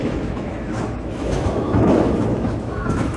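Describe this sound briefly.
Bowling alley background noise.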